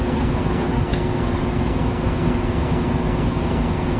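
Biosafety cabinet blower fan running: a steady hum with an even rushing hiss, and a faint click about a second in.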